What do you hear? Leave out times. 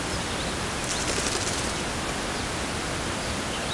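Steady hiss from a trail camera's microphone, with faint high bird chirps scattered through it. Three short harsh, rasping calls of a Steller's jay stand out.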